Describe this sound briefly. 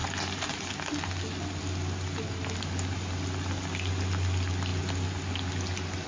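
Pieces of rohu fish frying in hot oil in a cast-iron wok: steady sizzling and bubbling, with frequent small crackling pops.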